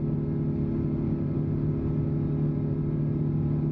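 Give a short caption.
Cabin noise of a Boeing 777 climbing after takeoff: its GE90 turbofan engines at climb power give a loud, steady drone of several held tones over a constant rush of airflow.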